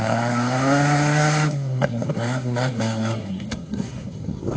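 Off-road SUV's engine revving hard under load as it climbs through snow. The pitch rises for the first second and a half, then drops back as the throttle eases, with a few sharp knocks later on.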